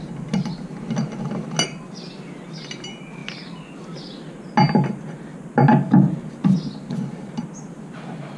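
Metallic clinks and knocks from a four-way wheel brace on the car's wheel nuts and a removed wheel nut set down on the concrete floor: a few light clicks at first, then two loud clusters of knocks past the middle.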